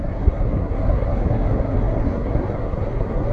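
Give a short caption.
Motorcycle engine running steadily while riding up a mountain road, under heavy wind rush on the GoPro's microphone.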